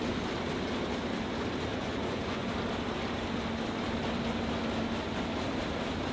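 Claas Matador Standard combine harvester running at speed on its six-cylinder Perkins engine with the threshing works engaged but empty. The whole machine rattles and clatters, because the chains and feeder are running dry without crop; the owner takes this for normal in a machine of its age.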